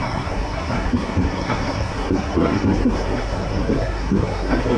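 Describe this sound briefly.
Running noise of an Iga Railway electric train (converted ex-Tokyu cars) heard from inside the carriage: a steady rumble with wheels clattering over the rail joints.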